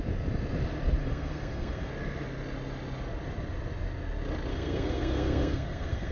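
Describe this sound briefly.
Sym Wolf 125 motorcycle's single-cylinder engine pulling away and easing off again and again in stop-and-go traffic.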